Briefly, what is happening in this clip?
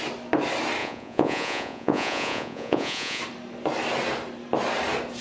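Steel-bodied Bahco/Sandvik hand scraper drawn in repeated strokes across the cypress lapstrake planking of a wooden boat's bottom, taking dry, loosely adhered bottom paint off down to the wood.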